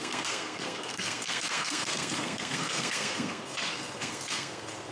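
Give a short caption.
A puppy chewing and gnawing, probably on a toy.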